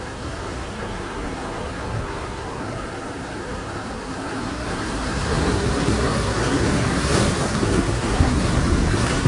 Portugal - Breaking waves
Ponta do Sol, breaking waves against a concrete blocks, wind and rocks, church audio binaurals with zoom h4n